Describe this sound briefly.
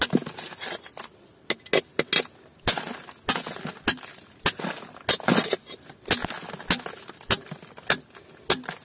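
A steel bar chipping at a rock ore vein with repeated sharp metal-on-rock strikes.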